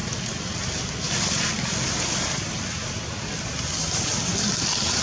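Wind buffeting the microphone: a steady low rumble with swells of hiss about a second in and again near the end.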